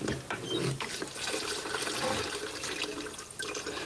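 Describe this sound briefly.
Petrol poured from a plastic jerry can into a lawn mower's fuel tank: a faint trickle of liquid.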